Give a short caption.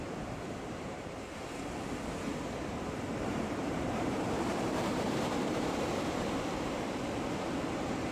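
Ocean surf breaking in a rough sea.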